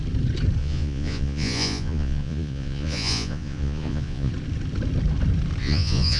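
Steady low rumble of the boat idling at sea, with two short hissing bursts about one and a half and two and a half seconds in. A voice starts near the end.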